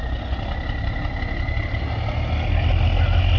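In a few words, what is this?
ferry engine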